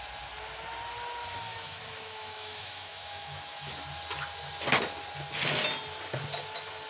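Hand work on a small water pump engine: a few sharp knocks and a short clatter, the loudest about four and a half seconds in and again near the end, over a steady faint hum.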